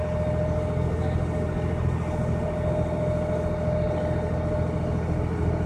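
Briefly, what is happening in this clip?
A boat's engine running steadily at cruising speed, heard from on board. It makes a low drone with a steady whining tone above it.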